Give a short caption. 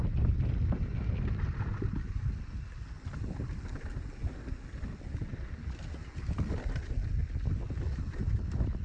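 Mountain bike descending a rooty trail at speed: wind buffeting the microphone over a constant rumble, with many quick knocks and rattles of the bike.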